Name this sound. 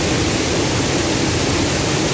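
waterfall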